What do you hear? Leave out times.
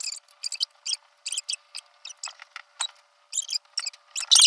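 Irregular squeaky rubbing and scrubbing strokes of a bathroom fixture being cleaned by hand.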